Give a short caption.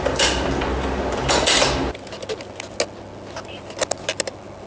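Small metal clicks and taps of rods, brackets and clamp fittings being handled and fastened by hand as a rack is assembled onto a scooter.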